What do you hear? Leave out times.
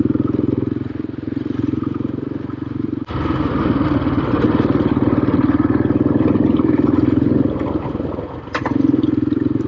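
Quad bike engine pulling hard in long bursts of throttle and dropping back between them, with a few sharp knocks from the trail.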